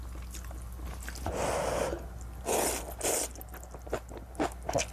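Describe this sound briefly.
Close-miked chewing of kimchi and noodles: many small crunches and wet mouth clicks.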